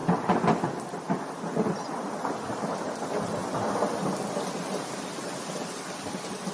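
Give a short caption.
Thunderstorm: steady heavy rain with several rolls of thunder, crackling and rumbling.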